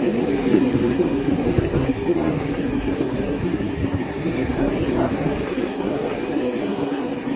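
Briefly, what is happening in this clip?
Freight train hauled by an E.494 electric locomotive.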